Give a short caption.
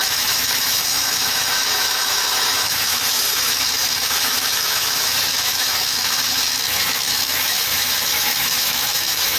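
Stationary power saw with a narrow vertical blade running and cutting small wooden blocks: a steady, loud noise.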